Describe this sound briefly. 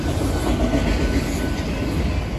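BNSF freight train cars rolling past close by: a steady rumble of wheels on rail, with a faint thin wheel squeal that comes and goes.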